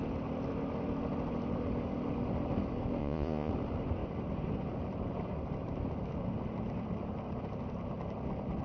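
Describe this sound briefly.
Motor vehicle engine running steadily while travelling.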